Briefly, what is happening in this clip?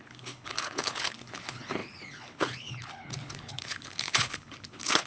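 The foil wrapper of a 2016-17 Upper Deck Black Diamond hockey card pack being torn open and crinkled as the cards are pulled out: faint crackling with many small clicks.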